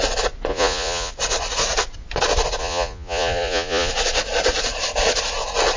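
Permanent marker pen drawing on paper: a scratchy rubbing of the felt tip along the lines, in strokes with short breaks between them.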